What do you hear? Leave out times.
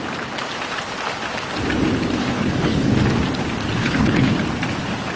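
Steady rain falling.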